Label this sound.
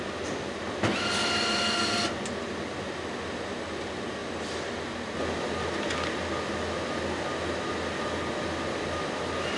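power tool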